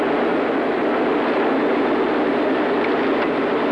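Steady, even hubbub of a large arena crowd, heard through an old, narrow-band TV broadcast soundtrack.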